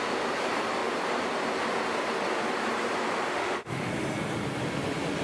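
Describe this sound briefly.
Kuala Lumpur monorail train running past the station platform on its rubber tyres, a steady rushing noise.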